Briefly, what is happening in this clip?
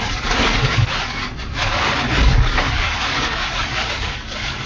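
Rear-flank-downdraft wind and wind-driven rain buffeting a moving vehicle: a steady loud rush of wind and rain noise.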